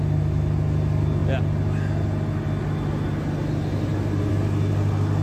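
Fire truck engine running steadily with a constant low hum.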